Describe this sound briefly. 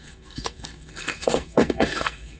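Sliding-blade paper trimmer cutting patterned paper.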